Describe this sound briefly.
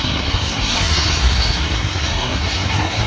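Double-stack intermodal container well cars rolling past at steady speed: the even, continuous noise of steel wheels running on the rails, heaviest in the low end.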